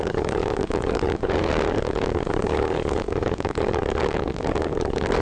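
Launched steel roller coaster train running at speed on its track, heard from on board: a steady rumble of the wheels with many short rattling clicks.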